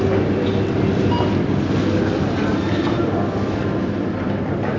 Ackerstraße, Mitte, Berlin, Deutschland - Ackerhalle, Ackerstraße, Berlin - supermarket ambience
Ackerhalle, Ackerstraße, Berlin - supermarket ambience. [I used an MD recorder with binaural microphones Soundman OKM II AVPOP A3]